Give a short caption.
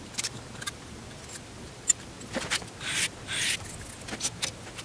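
Thin steel feeler gauges being picked up and set down on a granite surface plate.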